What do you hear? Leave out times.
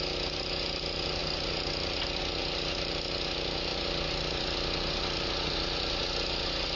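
Backhoe loader's diesel engine running steadily under load as it hauls a steel sailboat up the ramp on a trailer.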